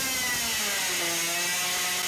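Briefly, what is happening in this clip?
High-revving two-stroke engine running under load on a dyno.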